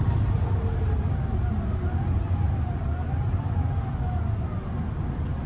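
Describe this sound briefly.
Volvo B9TL double-decker bus heard on board: the 9-litre six-cylinder diesel running under a steady low drone, with a drivetrain whine that rises and falls with road speed.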